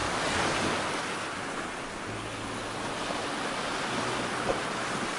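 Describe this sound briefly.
Rain with wind.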